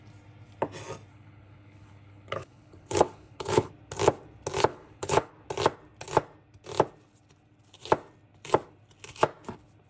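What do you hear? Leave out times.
Kitchen knife slicing a red onion on a wooden cutting board.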